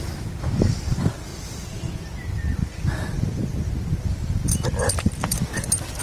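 A horse moving off on a sand arena: hoof steps, with a run of sharp clicks and knocks near the end, over a steady low rumble.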